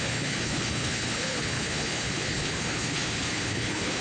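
Steady hiss of background noise, even and unbroken, with a faint voice heard briefly about one and a half seconds in.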